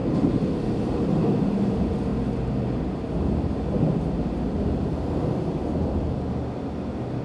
Walk along Sulphur Beach reserve at low tide